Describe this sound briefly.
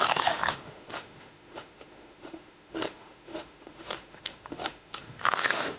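Close-up chewing of raw green bell pepper: crisp, wet crunches and small clicks.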